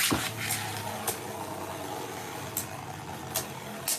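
Beyblade Burst tops spinning in a plastic stadium with a steady whir, set off by a quick ripping launch just after the start, then clacking together in a few sharp hits, the loudest near the end.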